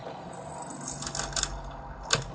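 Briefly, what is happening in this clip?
Drill press running steadily while its bit cuts into a forged steel knife-handle blank.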